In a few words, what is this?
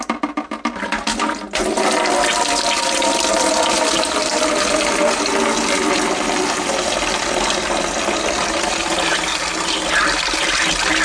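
coolant draining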